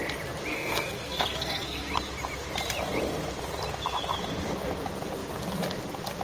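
A few sharp snaps and rustles of dry twigs as a greater kudu works its horns through a brush pile, with small birds chirping faintly over low outdoor background noise.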